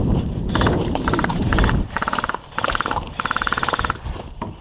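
Airsoft electric rifle firing a string of short full-auto bursts, each a rapid rattle of shots, about six bursts in quick succession. A low rumble runs under the first two seconds.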